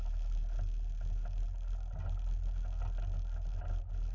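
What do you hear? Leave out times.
Side-by-side UTV driving over a rough dirt trail.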